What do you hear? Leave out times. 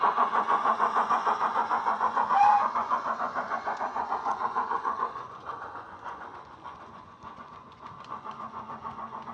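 Steam exhaust chuffs from a Wheeltappers DCC sound decoder in a Hornby BR 9F model locomotive, played through its small speaker as the model runs.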